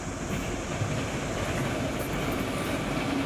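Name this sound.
freight train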